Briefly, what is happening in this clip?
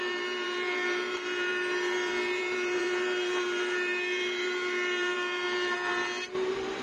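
WEN 6552T 13-inch three-blade benchtop thickness planer running and planing a rough-sawn poplar board in two passes: a loud, high whine, a real screamer, with a short change in the sound between the passes.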